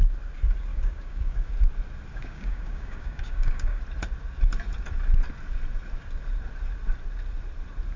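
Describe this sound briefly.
Low rumble aboard a sportfishing boat, with wind buffeting the microphone.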